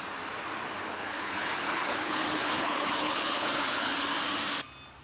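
Passing road traffic: the noise of a vehicle swells as it approaches and grows loudest near the middle, then cuts off abruptly about four and a half seconds in, leaving a much quieter background.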